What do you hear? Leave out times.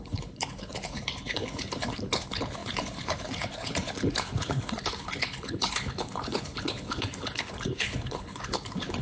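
A pit bull eating a raw meal from a bowl.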